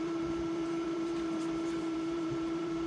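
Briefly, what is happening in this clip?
Steady electrical hum in a quiet room.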